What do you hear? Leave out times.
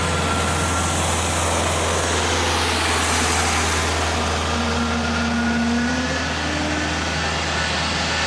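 Airbus A321neo's Pratt & Whitney PW1100G geared turbofan engines running at taxi power: a steady jet rumble and hum.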